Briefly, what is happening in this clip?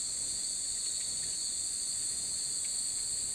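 A steady, high-pitched chorus of insects shrilling without a break.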